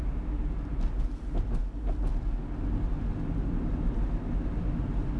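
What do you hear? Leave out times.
Inside the cabin of a 2010 Chevrolet Captiva 2.0 VCDi turbodiesel on the move: a steady low engine drone mixed with tyre and road rumble.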